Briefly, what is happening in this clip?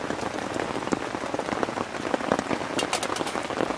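Steady rain falling, an even hiss of drops.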